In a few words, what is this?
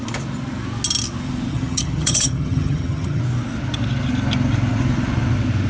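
pliers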